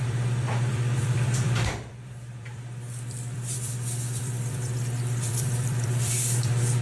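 A loud, steady low hum that dips suddenly about one and a half seconds in and again near the end. Near the end comes a short soft hiss as salt is sprinkled over top-shell snails in a pot of water, then a click.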